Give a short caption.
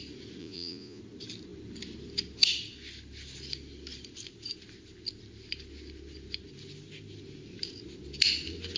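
Restored steel snap hook worked in the hand: many sharp, irregular metallic clicks and snaps as its spring-loaded gate and locking lever are pressed open and let spring shut.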